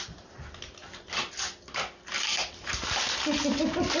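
Husky chewing a piece of dried cod, with a run of crisp crunching clicks. Near the end comes a low, wavering, voice-like sound that pulses several times a second.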